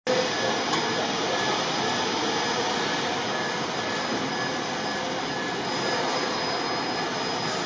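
Steady whirring noise of automated warehouse machinery, a pallet stacker and its conveyors running, with a few faint steady tones over it at an unchanging level.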